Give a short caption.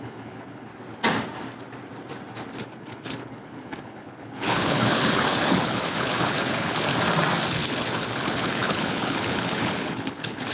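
Dry white sage leaves and stems crackling and rustling as they are broken by hand and packed into a perforated stainless-steel still basket, with a few sharp snaps of stems.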